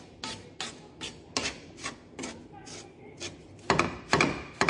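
Wooden spatula scraping and stirring a dry, crumbly toasted-flour polvoron mixture around a frying pan, in quick repeated strokes about two to three a second, louder from about four seconds in.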